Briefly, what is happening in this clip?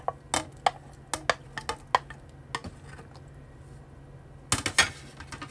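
Wooden chopsticks clicking and tapping against a metal pot as sliced vegetables are placed into it.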